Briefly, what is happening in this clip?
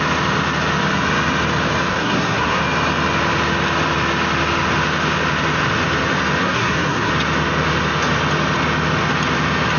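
Maxxi Bimo 102 crawler combine harvester's engine running steadily as the machine drives onto a flatbed truck's loading ramps.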